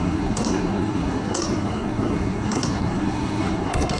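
Computer mouse clicking a handful of times, sharp single clicks about a second apart and a quick double click near the end, over a steady faint room hiss.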